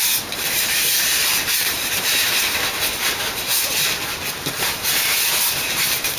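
Irregular scratchy rustling and rubbing from hands handling a chunky crocheted hat on a display head.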